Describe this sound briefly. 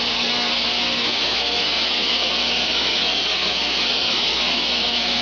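Steady loud hiss of a spray hose washing down the ground, with a faint low hum coming and going beneath it.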